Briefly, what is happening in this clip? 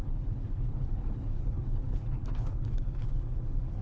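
Road noise inside a moving car on a wet road: a steady low rumble of engine and tyres, with occasional faint ticks.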